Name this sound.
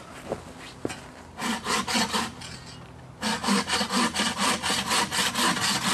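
bucksaw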